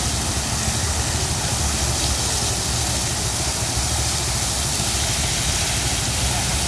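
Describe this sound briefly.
Fountain jets spraying and splashing into the pool: a steady hiss of falling water over a low rumble.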